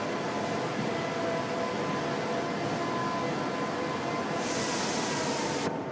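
São Paulo Metro Line 1 stainless-steel train running past the platform: a steady rolling rumble with thin whining tones. A loud hiss cuts in about four and a half seconds in, lasts just over a second, then stops suddenly.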